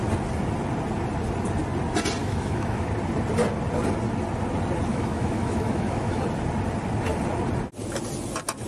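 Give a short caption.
Steady low roar of large gas burners under the cooking pots, with a metal spoon scraping and clicking against a steel pot as rice is stirred.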